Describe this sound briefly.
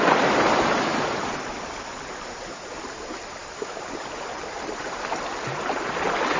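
Sea waves washing onto a rocky, pebbly shore.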